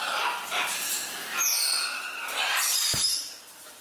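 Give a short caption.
Parrots squawking.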